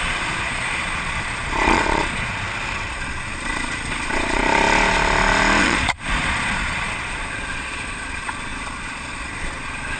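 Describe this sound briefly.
Husaberg FE 390's single-cylinder four-stroke engine revving up and falling off again and again as the enduro bike rides a rough trail, with the bike clattering over the bumps.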